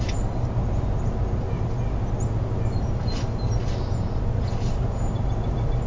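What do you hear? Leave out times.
Steady low background hum with small birds chirping faintly here and there throughout.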